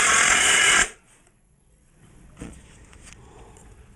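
DeWalt 20-volt cordless impact driver hammering a quarter-inch star-drive screw into a hardwood hive bottom board. It stops suddenly about a second in, and a light knock follows a little later.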